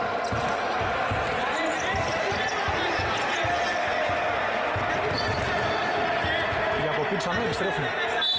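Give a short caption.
Indoor basketball game: a ball bouncing on a hardwood court and players' voices.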